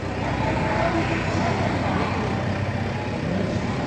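Outdoor fairground ambience: a steady bed of noise with a low hum under it and faint, distant voices.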